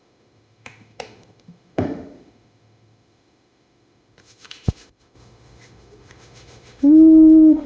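Hands being rubbed with alcohol hand sanitizer. A few sharp clicks and a thump come first, then a steady soft rubbing. Near the end there is a loud, short, steady-pitched hum lasting under a second.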